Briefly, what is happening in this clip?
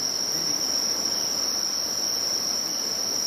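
A steady, high-pitched insect chorus rings continuously over the rushing of a river flowing through rapids.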